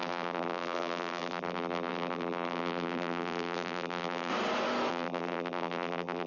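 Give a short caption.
Pack of stock cars racing, their engines running hard together with pitches that waver up and down as the cars pass.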